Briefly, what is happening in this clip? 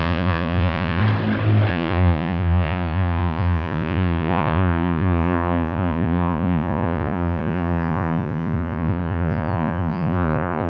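Avro Lancaster's four Rolls-Royce Merlin V12 engines droning as the bomber flies past.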